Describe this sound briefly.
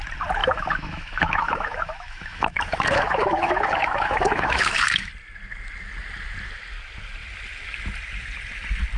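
Fast creek water rushing and gurgling, heard through a camera held underwater.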